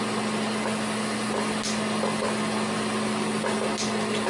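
Bell & Howell Filmo Picture Master 8mm projector's electric motor running with a steady, quiet hum, with several light clicks, one sharper about two seconds in, as the mechanism is handled. The clutch is engaged but the mechanism is not being driven, which the owner puts down to a flat spot on the rubber tire of the idler wheel so it does not engage the drive wheel.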